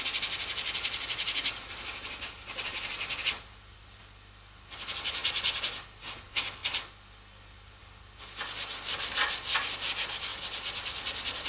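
Paintbrush scrubbing black oil paint onto a painting board in many quick back-and-forth strokes, a dry scratchy rasp. It comes in bouts of a few seconds with short pauses between them, one of them while the brush is reloaded.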